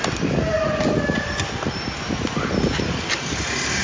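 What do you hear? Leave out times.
Rustling and knocking of a cardboard perfume box being opened and handled, with plastic wrapping crinkling.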